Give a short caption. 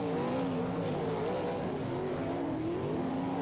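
Several non-winged sprint cars' V8 engines running loud and continuous at speed during hot laps. Their pitch keeps rising and falling as the drivers lift and get back on the throttle through the turn.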